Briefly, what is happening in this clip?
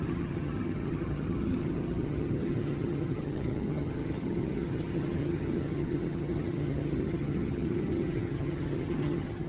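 Mercedes-Benz OH1621L bus's rear-mounted OM-924 LA four-cylinder diesel running with an open, unmuffled exhaust ("escape libre"), heard from inside the cabin near the rear.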